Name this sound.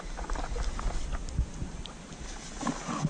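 water splashing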